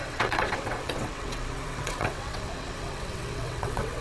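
Hard plastic clicks and knocks as a portable radio's plastic cabinet is handled and pried apart, loudest in a quick cluster about half a second in, with a few lighter clicks after. A steady hum from a running electric fan lies underneath.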